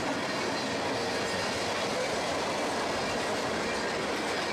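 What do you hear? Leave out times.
Freight locomotive air horn sounding four blasts, long, long, short, long: the grade-crossing warning.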